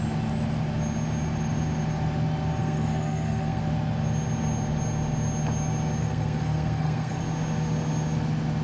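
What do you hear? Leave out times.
Diesel engines of an asphalt paver and the dump truck tipping mix into it, running steadily under load.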